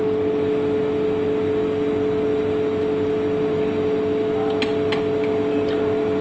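A steady machine hum with one strong pitched tone. A few light clicks come about five seconds in.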